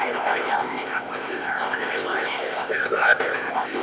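Overlapping chatter and shouting from a crowd of sideline spectators, several voices at once with no clear words.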